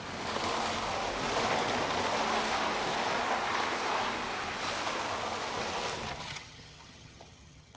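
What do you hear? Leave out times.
A car spinning its tyres on loose wet dirt and leaves as it swings through a donut, with dirt spraying as a loud, rough hiss.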